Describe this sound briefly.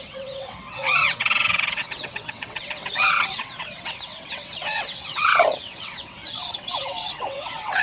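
Sarus cranes giving courtship display calls, a series of loud trumpeting calls, mixed with the calls of other birds.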